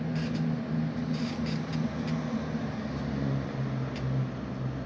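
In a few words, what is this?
diesel train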